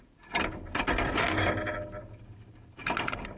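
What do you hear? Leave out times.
Blue jay pecking and tugging at in-shell peanuts in a wire-mesh feeder right by the microphone: uneven bursts of sharp clicks, knocks and rattles of shells against the metal mesh.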